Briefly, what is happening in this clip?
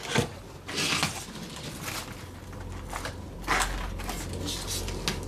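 Footsteps and handling noises of a person entering a derelict building, over a low steady hum.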